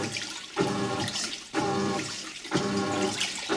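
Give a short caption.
Haier top-load washing machine agitating an overloaded tub of towels.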